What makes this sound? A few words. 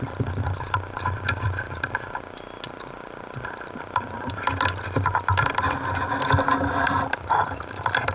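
speargun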